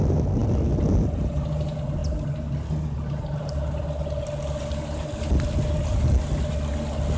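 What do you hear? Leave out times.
Boat motor running at a steady pitch while the boat is underway.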